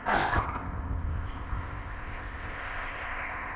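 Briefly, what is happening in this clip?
Steady rushing noise from a concealed, partly covered camera's microphone while the wearer walks outdoors.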